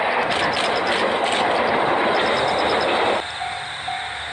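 Train running along the track, a steady rumble with clicks from the rails, cut off suddenly about three and a half seconds in. After that a faint high tone repeats evenly, about twice a second.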